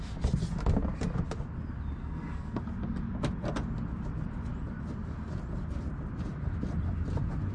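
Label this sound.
fender liner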